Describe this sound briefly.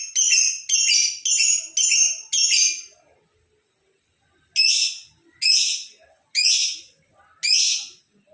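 Lovebird calling.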